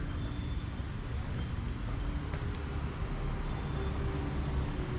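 Street ambience: a steady low rumble of vehicle traffic, with a short high bird chirp about two seconds in.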